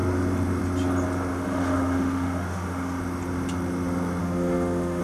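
Steady mechanical drone, a hum of several even tones over a hiss, that cuts off abruptly near the end.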